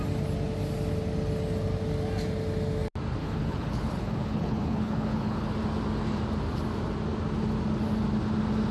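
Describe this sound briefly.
Steady mechanical rumble with a constant low hum.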